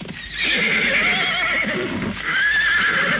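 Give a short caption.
A horse neighing.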